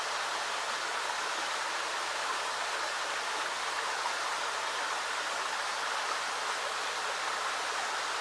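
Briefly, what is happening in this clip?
Creek water trickling through the rocks of a small dam into a pool, a steady, unbroken rush.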